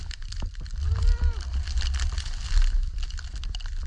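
Skis running through deep powder snow, with wind rumble on the action camera's microphone and scattered clicks and knocks. A short voiced call from a person comes about a second in.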